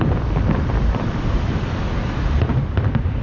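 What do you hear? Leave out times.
Distant aerial fireworks: shell bursts booming and cracking in an irregular series over a steady low rumble.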